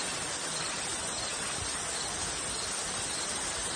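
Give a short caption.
Waterfall plunging into a pool.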